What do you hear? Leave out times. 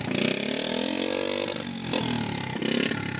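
Small motorcycle engines running and revving as they pass, the pitch rising and falling several times.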